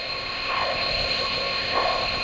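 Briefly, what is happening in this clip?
Three-rail O gauge model train running on its track.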